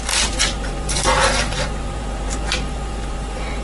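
Metal spatula cutting through a baked pizza crust and sliding under the slice on parchment paper: a few faint crisp crunching scrapes in the first half, then two short ticks.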